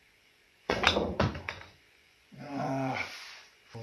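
A cue tip strikes a golf ball used as a cue ball about a second in. Within about the next second come a few sharp clacks as the golf balls collide. After that there is a short, low, steady hum from a voice lasting about a second.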